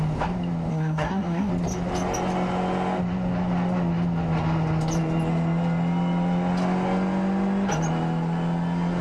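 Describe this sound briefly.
Renault Clio Rally5's turbocharged 1.3-litre four-cylinder engine under hard acceleration, heard inside the cabin.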